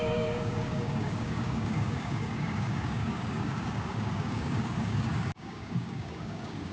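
Dense, steady rattling hiss of a pachinko parlour: the din of steel balls pouring through the machines. It drops suddenly to a lower level near the end.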